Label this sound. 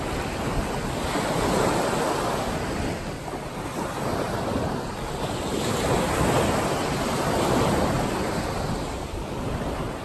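ocean waves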